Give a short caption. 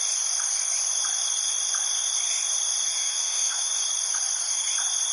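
Crickets chirping in a dense, steady chorus: a continuous high-pitched trill with faint scattered ticks beneath it.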